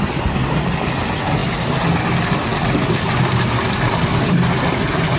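Water pouring steadily from a small stone spout and splashing into a shallow pond.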